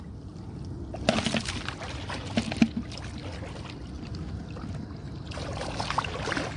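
Shallow seawater sloshing and splashing as people wade through it, with a few sharper splashes about one and a half seconds in and near three seconds.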